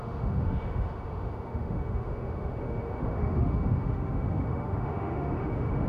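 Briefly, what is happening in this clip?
Airbus A330-300 twin-engine jet climbing out after takeoff, its engines a deep rumble with a thin steady whine, growing louder as it comes nearly overhead.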